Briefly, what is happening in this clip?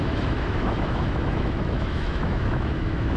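Honda Super Cub C125's single-cylinder four-stroke engine running under way.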